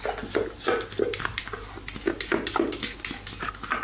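Spatula scraping whipped egg white out of a Thermomix's stainless-steel mixing bowl into a ceramic bowl: an irregular run of short scrapes and taps against the metal, several a second.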